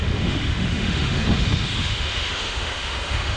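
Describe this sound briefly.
FLY WING FW450 V2 electric RC helicopter in flight, its motor and rotor blades giving a steady whine of several tones that rises and falls in pitch now and then as it manoeuvres.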